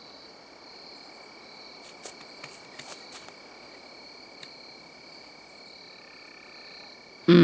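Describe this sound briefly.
Night ambience of insects trilling steadily and high, with a few faint ticks, fading in after a moment of silence.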